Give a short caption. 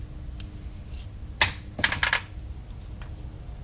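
Sharp metallic clicks and taps of hand work on a Briggs & Stratton lawn mower carburetor.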